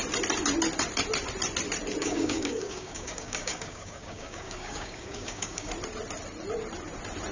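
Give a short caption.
A loft full of Pakistani high flyer pigeons cooing steadily. Wings flap now and then.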